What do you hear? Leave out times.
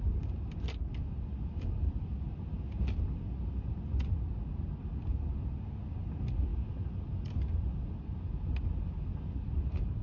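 Inside a moving vehicle: a steady low road and engine rumble.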